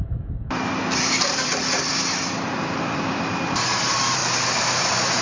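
Steady mechanical noise of tree-trimming machinery running, cutting in abruptly about a second in after a low wind rumble, with a steady low hum for the first few seconds.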